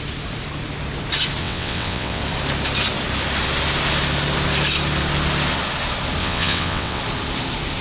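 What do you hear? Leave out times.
Steady rain falling on a wet concrete road.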